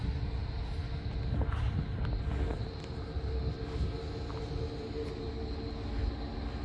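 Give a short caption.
Wind rumbling on the microphone over a steady mechanical drone made of several held tones.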